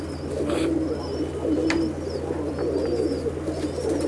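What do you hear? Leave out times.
Many Andhra domestic pigeons cooing together in a loft: a dense, overlapping chorus of low coos, over a steady low hum.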